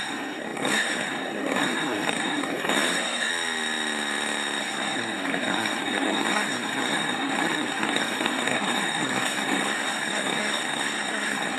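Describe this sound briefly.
HP 20 two-stroke glow engine turning a 9x5 propeller, running at low speed with its revs wavering up and down and dipping several times.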